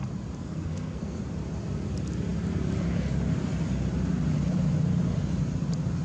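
Steady hum of a vehicle engine on a nearby road, swelling to its loudest about five seconds in and then easing off, as a vehicle passing by would.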